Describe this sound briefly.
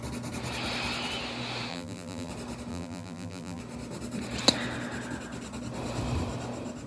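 Coloured pencil scratching faintly on paper in uneven strokes.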